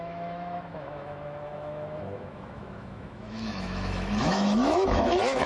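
Supercars accelerating hard away down a drag strip, the engine note climbing steadily and dropping once on an upshift about half a second in. About three seconds in, a Lamborghini Aventador's V12 is revved in repeated sharp rising-and-falling blips, much louder.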